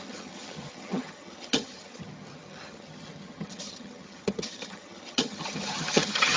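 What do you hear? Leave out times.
Scattered sharp knocks and bumps of objects being handled.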